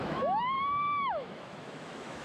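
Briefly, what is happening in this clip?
Steady rush of a shallow waterfall pouring over a sloping rock slab.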